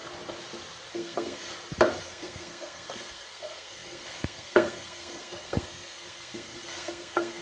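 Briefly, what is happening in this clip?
Wooden spatula stirring cauliflower florets in a metal pot: irregular knocks and scrapes against the pot, several with a brief metallic ring, over a faint sizzle of oil.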